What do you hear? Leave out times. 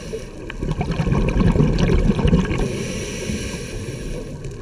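Scuba diver breathing through a regulator underwater.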